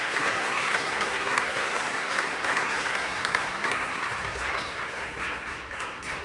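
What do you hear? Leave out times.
Audience applauding after an a cappella performance.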